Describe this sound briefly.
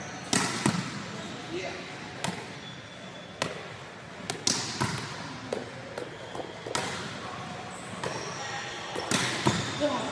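Volleyballs being hit and bouncing on a gym floor, sharp smacks at irregular intervals with each one echoing around the large hall. Voices can be heard in the background.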